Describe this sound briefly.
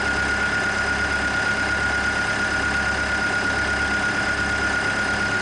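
Tracked excavator's diesel engine running steadily as the machine crawls slowly along, with a constant high whine over the low rumble.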